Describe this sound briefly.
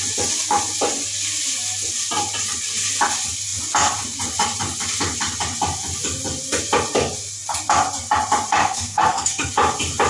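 Onions and chili frying in an aluminium pot, sizzling steadily, while a wooden spoon stirs through them, scraping and knocking against the pot.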